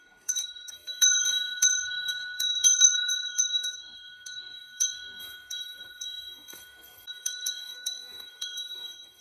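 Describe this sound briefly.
Small bell on a cow's collar ringing again and again at an uneven pace as the cow walks and grazes.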